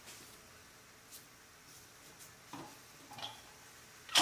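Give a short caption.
A rusty pressed-steel toy dump truck being handled on a work mat: scattered light knocks and clanks of its metal body and bed.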